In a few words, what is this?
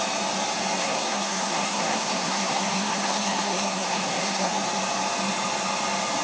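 model steam engine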